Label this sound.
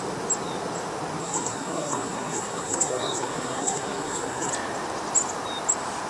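bird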